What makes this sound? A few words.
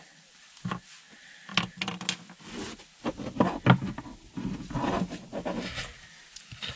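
plastic panel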